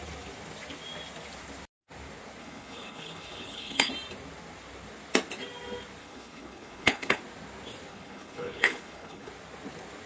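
Food frying in oil in a pan with a steady sizzle, while a utensil knocks and clinks against the pan about five times.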